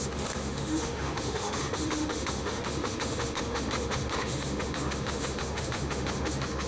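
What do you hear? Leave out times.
Folded tissue rubbed over oil pastel on sketchbook paper, blending the colour.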